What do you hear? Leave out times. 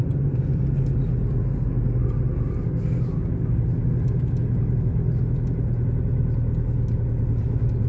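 Car interior noise while driving on a dirt road: a steady low rumble of engine and tyres, with a few faint clicks and rattles.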